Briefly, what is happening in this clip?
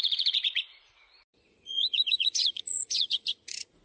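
Common redstart calling: short rising whistled notes and runs of rapid ticks, with three louder rough notes in a row.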